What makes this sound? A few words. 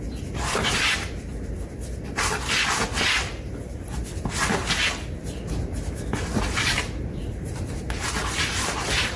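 body filler mixing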